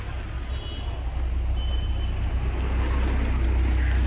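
Low, steady vehicle rumble that grows louder over the few seconds.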